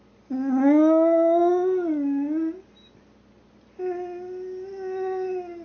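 Beagle-basset hound mix howling: two long howls, the first rising in pitch, dipping and coming back up, the second held steady and then falling away, ending in a sharp click.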